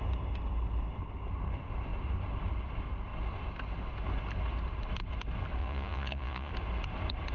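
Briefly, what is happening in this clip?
Motorcycle riding along at a steady pace: engine and road noise under a heavy low wind rumble on the microphone, with scattered light ticks.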